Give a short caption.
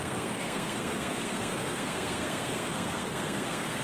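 River water rushing steadily.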